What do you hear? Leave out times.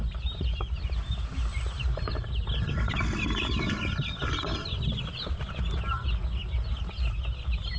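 A flock of young Rhode Island Red chickens cheeping and clucking together in a dense continuous chatter over a steady low rumble.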